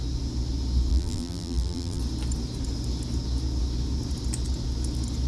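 Steady low rumble and a thin high hiss of background noise, with faint, scattered light clicks of small items being handled.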